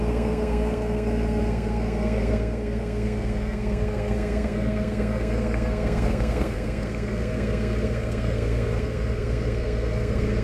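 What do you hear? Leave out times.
Diesel engine of heavy earth-moving machinery running steadily, a loud continuous drone.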